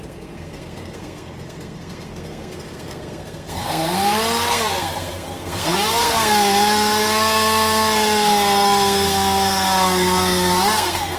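Chainsaw revving: a short burst about three seconds in, then held at high revs for about five seconds, the pitch sagging slightly as it cuts into a yew branch. It ends with a quick rev and drops away near the end.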